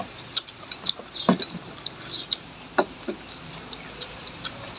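Irregular light clicks and taps of chopsticks against stainless steel bowls and plates while eating.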